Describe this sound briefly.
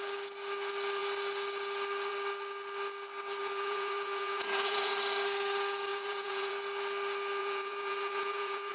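Benchtop drill press running with a steady motor whine while a Forstner bit bores into a 25 mm plastic rod.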